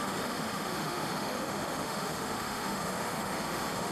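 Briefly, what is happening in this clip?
Helicopter running steadily: a constant rush of engine and rotor noise with high, steady turbine whine tones over it.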